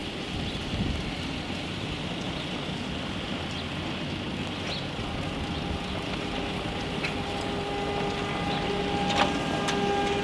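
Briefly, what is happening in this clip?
Traffic on a snow-covered city street: a trolleybus pulls away and a car passes through slush.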